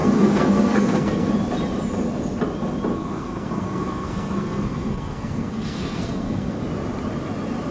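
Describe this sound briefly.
B&M wing coaster train rumbling along its steel track with a steady whine over the roar.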